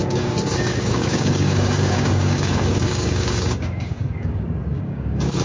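Electric arc welding on steel: a steady crackling hiss over a low hum, the crackle thinning for about a second and a half near the end.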